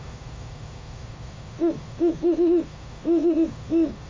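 Great horned owl hooting: a run of deep, short hoots starting about two seconds in, in two rhythmic phrases of several notes each with a brief gap between them.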